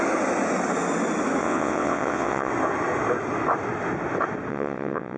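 Boeing 747-400 jet engines at takeoff power as the airliner climbs away just after liftoff, a dense, steady roar that slowly fades.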